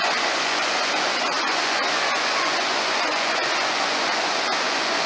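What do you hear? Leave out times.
Düden Waterfall: several falls plunging into a pool, with rapids churning below, making a steady, unbroken rush of water.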